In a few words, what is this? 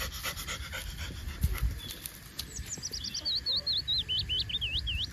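dog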